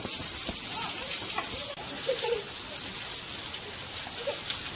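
Steady hiss with faint, distant voices now and then.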